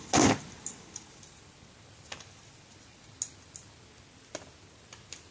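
Sparse light clicks and taps of a hard resin casting being worked out of a black silicone mold, with one louder short rustling scrape about half a second in.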